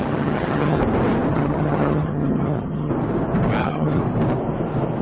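Thunder rumbling low and steadily under a constant hiss of rain from a summer thunderstorm.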